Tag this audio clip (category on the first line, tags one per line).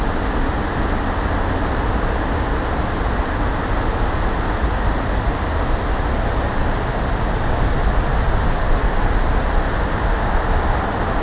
Soundscapes > Nature
natural-soundscape
field-recording
soundscape
meadow
raspberry-pi
alice-holt-forest